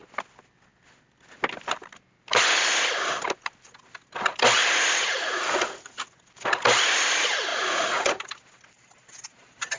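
Compound miter saw cutting thin cedar strips: three short cuts of a second or so each, with light clicks and knocks from handling the wood before and after.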